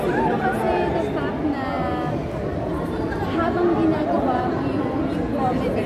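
Speech: a woman talking in an interview, with the chatter of a crowd behind her.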